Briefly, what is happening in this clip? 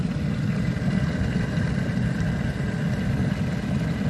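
Cuisinart stainless steel electric kettle heating water, a steady low rumbling as the water comes toward the boil.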